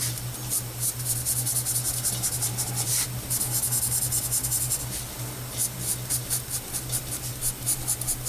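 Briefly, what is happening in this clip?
Graphite pencil scratching on sketchbook paper in quick, repeated sketching and shading strokes, over a steady low hum.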